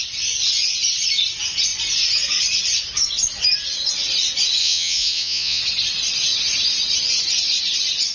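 Many caged parrots chirping and chattering together in a dense, unbroken chorus of high calls.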